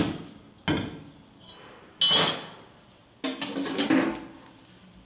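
Stainless steel kitchen bowls and utensils being moved and set down on a steel counter: about five clanks and knocks a second or so apart, some ringing briefly.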